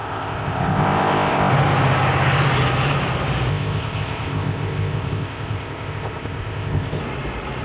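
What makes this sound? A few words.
train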